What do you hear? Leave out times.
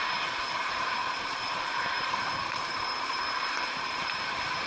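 Steady hiss of a bicycle being ridden, tyre and wind noise with a few faint steady tones over it, slowly getting quieter.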